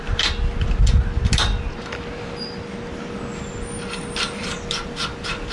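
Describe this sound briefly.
Small metal clicks and taps as a nut and washer are fitted by hand onto a sway bar end-link bolt.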